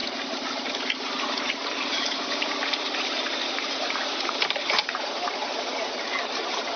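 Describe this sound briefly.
Footsteps of a pack of runners on asphalt, many irregular clicks over a steady rushing noise.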